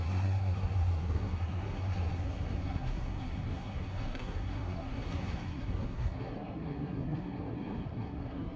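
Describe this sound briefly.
Light rail train running past at close range.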